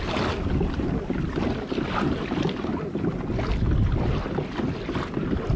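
Wind rumbling on the microphone in uneven gusts, with a few light knocks.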